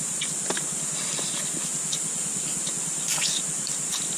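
A steady high insect hum, with scattered light clicks and taps from eating by hand off a banana leaf.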